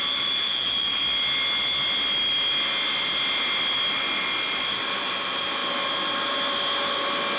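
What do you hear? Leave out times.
Vickers Viscount's four Rolls-Royce Dart turboprop engines running at taxi power: a steady high-pitched whine of several tones over a rushing noise.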